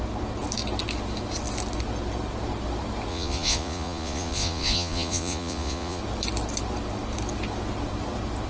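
Shell of a cooked, alkalized duck egg (century egg) being cracked and picked off by hand: scattered small, crisp clicks and crunches, about ten in all, over a steady low hum.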